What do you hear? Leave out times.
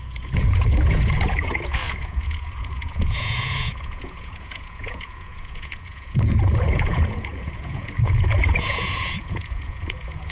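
A scuba diver breathing through a regulator underwater.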